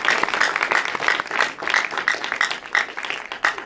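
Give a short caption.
Audience applauding.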